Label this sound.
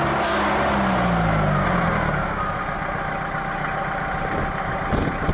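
forklift engine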